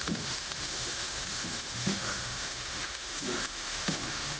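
Tilapia sisig frying in a hot pan with egg added, a steady sizzle throughout.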